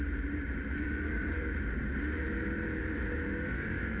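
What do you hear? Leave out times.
Grand National stock car's engine under racing load, heard from inside the cockpit: a loud, constant rumble whose pitch rises and falls repeatedly as the driver gets on and off the throttle.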